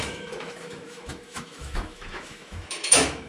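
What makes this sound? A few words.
calves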